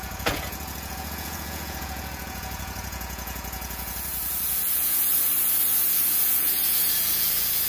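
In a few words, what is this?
sawmill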